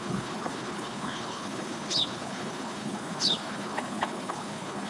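Young chicks peeping faintly: a few single high, falling peeps spaced a second or more apart, with a few light ticks.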